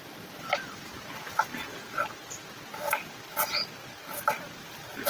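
Kitchen knife cutting through tomato and onion and striking a wooden cutting board: short, sharp knocks at an irregular pace, roughly one a second.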